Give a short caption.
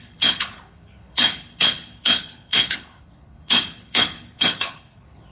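Coppersmith's hand hammer striking a small copper dish on a steel stake anvil.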